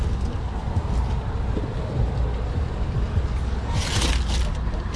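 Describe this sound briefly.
Steady low wind rumble on the microphone.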